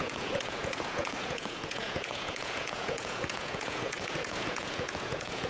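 Jump rope slapping a hardwood gym floor in a fast, steady rhythm of about three sharp strikes a second.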